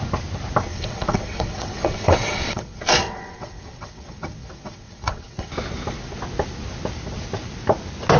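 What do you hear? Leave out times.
Phillips screws being driven by hand with a screwdriver to fasten a dishwasher's dispenser assembly into the door.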